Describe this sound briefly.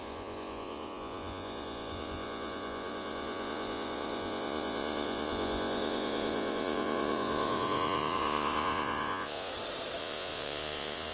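Scale radio-controlled MAN trucks' engine sound.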